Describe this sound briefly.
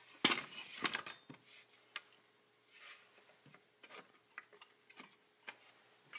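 Homemade spring-loaded steel latch and sheet-metal scooter side cover handled by hand: scattered metallic clicks, clinks and scrapes.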